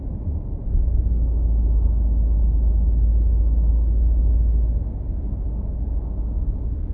Campello, Alicante, Spain - (24 BI) Inside of a car on a highway
Recording of a car atmosphere with windows closed on a highway.
Recorded with Soundman OKM on Zoom H2n.
Comunitat Valenciana, España, 8 November 2016